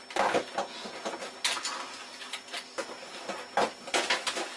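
Computer keyboard and desk clattering under a boy's hands: irregular keyboard clicks with a few louder clacks and knocks among them.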